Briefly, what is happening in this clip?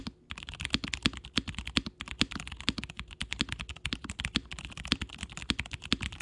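Fast, continuous typing on a custom Wooting60 mechanical keyboard with broken-in Cherry MX Purple switches, a carbon fibre plate, gummy O-ring mount and doubleshot ABS keycaps: a dense stream of keystroke clacks, broken by a few short pauses.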